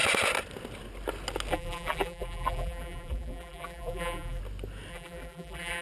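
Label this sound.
airsoft gun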